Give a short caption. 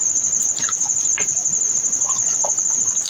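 Crickets trilling steadily at a high pitch, over scattered sharp clicks and smacks of chewing and of eating rice by hand.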